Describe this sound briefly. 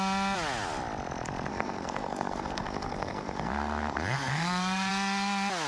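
Top-handle chainsaw cutting an oak limb.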